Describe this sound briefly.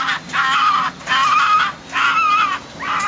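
Hungry red fox cub calling for food.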